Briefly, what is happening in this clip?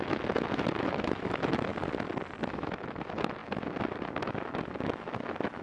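Wind buffeting the microphone of a helmet camera on a Yamaha XJ900 Diversion riding at steady road speed.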